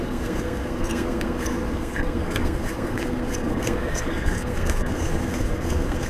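A hex driver turning a thread-locked screw into a model truck's engine mount: faint scattered clicks and scrapes of the metal tool and screw, over a steady low hum.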